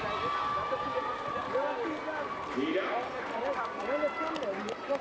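Several spectators' voices shouting and calling out at once, overlapping, with no clear words, as sprinters race down the home straight.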